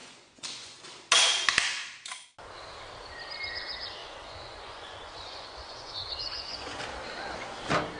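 A short loud rustling clatter, typical of a door or of someone moving about, that cuts off suddenly about two seconds in. It is followed by steady outdoor background hiss with a few faint high chirps and a single knock near the end.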